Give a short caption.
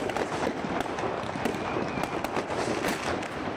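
New Year's Eve fireworks and firecrackers going off all around in a dense, continuous crackle of bangs.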